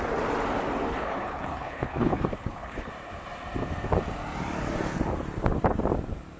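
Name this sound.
vehicle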